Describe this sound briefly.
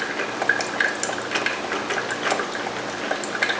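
Smeg DCF02 drip coffee maker brewing: coffee dripping into the glass carafe as a quiet, irregular patter of small drips and spatters.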